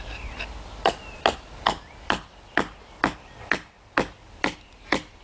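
Hammer blows driving a stake into the ground: eleven sharp, evenly paced strikes, about two a second, starting about a second in.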